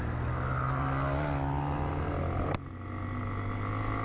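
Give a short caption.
Honda single-cylinder four-stroke dirt bike engine running under way, its pitch stepping up and down with throttle and gear changes.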